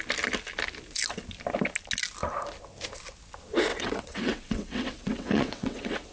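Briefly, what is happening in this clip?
Close-miked chewing of a crunchy chocolate-chip rice-oat cookie: a bite.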